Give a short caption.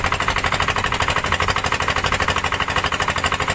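Small fishing boat's engine running steadily under way, a rapid, even knocking beat that holds constant throughout.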